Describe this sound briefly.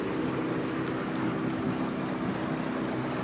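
A small boat's outboard motor running steadily under way, with wind and water rushing past.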